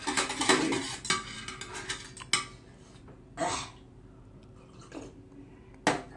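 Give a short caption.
Metal spoon and chopsticks clinking and scraping against a stainless-steel soup bowl.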